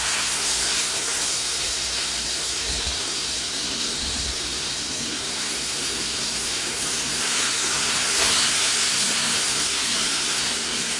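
Beef roast searing in a hot oiled frying pan: a steady sizzle that swells a little about eight and a half seconds in. The meat is browning on its outside to build flavour and a fond for the sauce.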